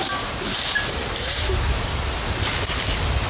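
A ferro rod struck over a small wood-burning stove: several short, harsh scrapes in quick succession, with a sharp click about two and a half seconds in.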